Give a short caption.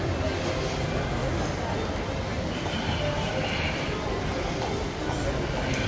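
Shopping-mall indoor ambience.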